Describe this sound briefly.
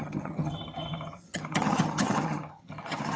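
Motorcycle cylinder block being worked by hand onto the crankcase and its dowel bushes.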